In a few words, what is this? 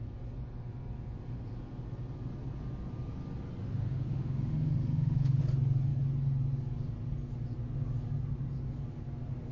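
motor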